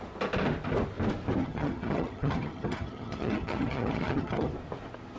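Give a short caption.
Footsteps going down wooden stairs.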